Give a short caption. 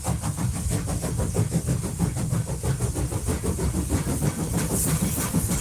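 A machine running with a fast, even clatter over a low rumble and a hiss.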